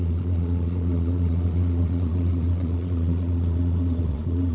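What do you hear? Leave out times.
A steady low hum, unchanging in level and pitch.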